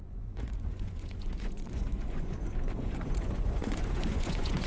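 Designed sound of stone crumbling: a deep rumble that builds steadily, with cracking and falling debris growing denser toward the end.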